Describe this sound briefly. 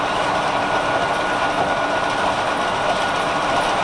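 1999 Nova Bus RTS-06 transit bus with its Detroit Diesel Series 50 engine running steadily, a constant high whine sitting over the engine noise.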